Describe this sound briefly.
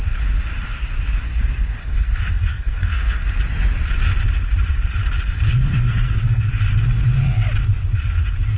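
Wind rumbling on an action camera's microphone during a snowboard run downhill, with the board's edge hissing and scraping over groomed snow.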